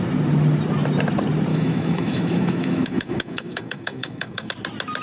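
A hand hammer tapping a steel output flange down onto the splined output shaft of a truck gearbox. Quick, even metallic strikes with a bright ring, about six a second, start about two and a half seconds in after a faint low hum.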